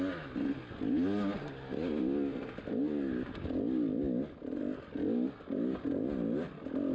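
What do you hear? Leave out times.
Dirt bike engine revving up and dropping off again and again as the throttle is opened and closed through the turns and obstacles of a dirt track. There is some clatter from the bike, heard close from on the bike.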